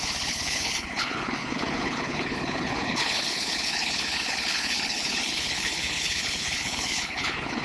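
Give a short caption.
Homemade engine-driven circular saw bench ripping mahogany boards: the engine runs steadily while the blade cuts through the wood.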